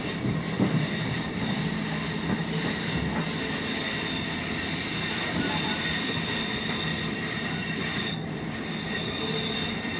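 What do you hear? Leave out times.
Inside a Class 150 diesel multiple unit pulling away: the underfloor diesel engine runs hard with a deep, steady note that climbs slightly.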